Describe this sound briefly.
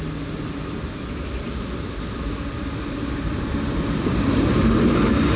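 Electric-locomotive-hauled passenger train approaching and running past along the platform. A low rumble builds slowly.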